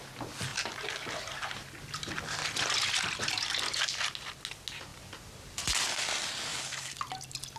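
Scattered rustling and small clicks, then a match struck sharply on a matchbox about six seconds in, flaring with a short hiss that fades away.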